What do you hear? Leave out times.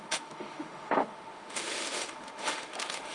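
Close handling noises of people cleaning a grave plaque: a scattering of sharp clicks and small knocks.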